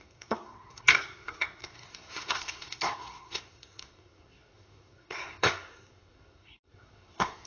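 Scattered knocks and clinks of kitchenware handled on a countertop, a couple of them with a short metallic ring. A cleaver is set down on a bamboo cutting board with a sharp knock about six seconds in.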